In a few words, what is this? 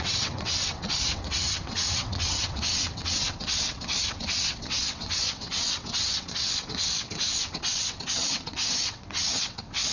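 spray bottle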